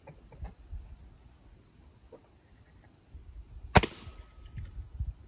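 A single shot from a scoped pellet gun, one sharp crack about three and a half seconds in that hits and kills a bullfrog. Crickets chirp in a steady pulsing rhythm throughout.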